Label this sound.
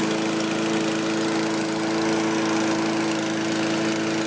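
lawn mower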